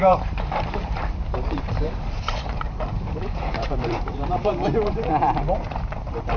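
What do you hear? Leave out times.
Men's voices chatting and calling out indistinctly among a group of football players.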